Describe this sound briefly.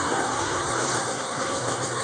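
SVF aronia berry destemmer running steadily, its motor and mechanism giving a continuous mechanical hum.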